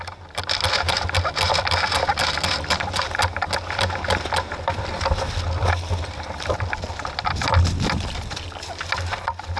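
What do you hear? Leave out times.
Carrying and handling noise from a GoPro clamped to an airsoft gun's barrel: a steady run of crackles and knocks from footsteps through dry leaves and brush, and from the gun and camera mount being jostled.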